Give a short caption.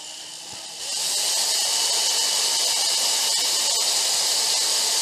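Cordless drill with a small bit drilling into the aluminium mirror-mount thread of a motorcycle's front brake fluid reservoir. The drill is cutting small holes around a drill bit broken off inside the thread.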